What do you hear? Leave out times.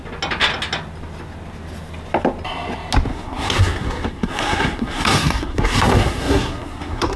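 The plastic case of an Enjoybot 100Ah LiFePO4 battery being pried and pulled apart by hand.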